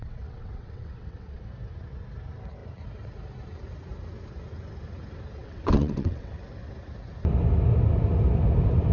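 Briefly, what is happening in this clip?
Motor vehicle engine running steadily, a low hum.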